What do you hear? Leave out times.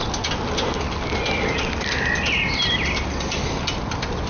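Small birds chirping in short scattered calls over a steady rush of wind and tyre noise from a moving bicycle.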